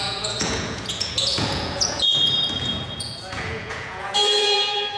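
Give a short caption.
A basketball bouncing on a hardwood court: a few irregular thuds ringing in a large hall, mixed with players' voices and short high squeaks.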